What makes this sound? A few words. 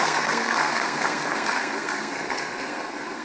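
applause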